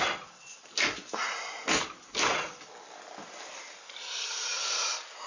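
A few sharp clicks and knocks as the control buttons of a newly installed Maytag dishwasher are pressed and its door is pushed shut, then a faint steady hiss and hum from about two and a half seconds in.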